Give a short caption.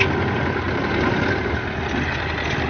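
Diesel farm tractor engine running steadily as the tractor drives, with a few brief louder surges.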